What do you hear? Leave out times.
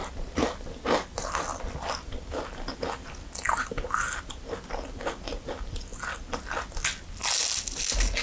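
Crisp, flaky pastry being bitten and chewed: crackly crunching that comes in louder clusters a few times, with quieter chewing in between.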